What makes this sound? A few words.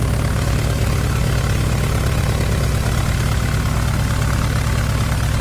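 aircraft engine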